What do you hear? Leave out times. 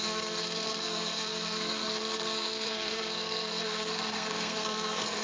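Automatic pipe inner-wall overlay welding machine at work: a steady hum with several steady tones from the machine, over the continuous hiss of the welding arc inside the pipe.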